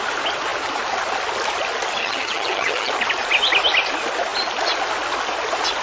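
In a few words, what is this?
bird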